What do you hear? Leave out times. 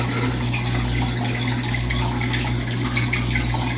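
Aquarium filter running: water trickling and splashing steadily into the tank over a low, steady hum.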